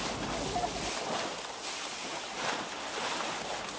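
Rushing water and spray of a dive boat's bow wave as the boat moves at speed, with wind buffeting the microphone.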